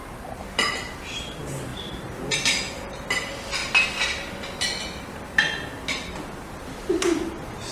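Forks and spoons clinking and scraping against plates during a meal, a sharp clink every second or so, each ringing briefly.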